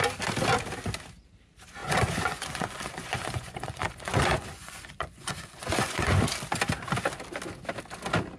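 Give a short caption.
Camp cooking gear being handled and rummaged through.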